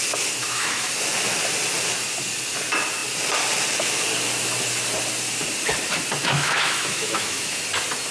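Total-release insect fogger (bug bomb) hissing steadily as it sprays out its insecticide fog, with a few short knocks along the way.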